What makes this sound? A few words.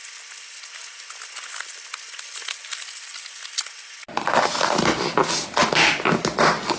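plastic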